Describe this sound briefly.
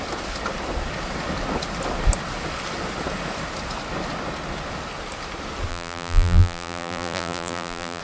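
Rain falling steadily on a vehicle's windshield and body, heard from inside the cab during a thunderstorm, with several short low thumps.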